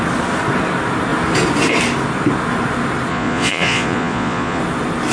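Kitchen knife cutting cherry tomatoes into quarters on a wooden cutting board: about five short sharp knocks of the blade meeting the board, the loudest about one and a half and three and a half seconds in, over faint background hiss.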